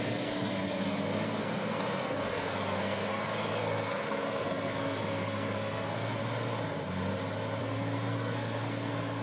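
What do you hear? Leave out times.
Valtra T191 tractor's six-cylinder diesel engine running steadily under load as it drives a rear rotary implement through flooded paddy mud.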